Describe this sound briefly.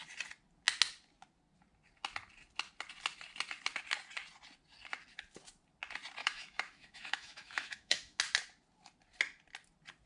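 A plastic spatula scraping pressed eyeshadow out of the pans of a makeup palette, in repeated short bouts of scratchy scraping with brief pauses.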